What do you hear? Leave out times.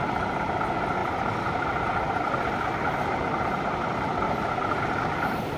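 Model train running on an exhibition layout.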